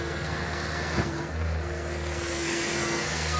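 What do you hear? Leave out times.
Cat compact track loader's diesel engine running, rising and falling with the work.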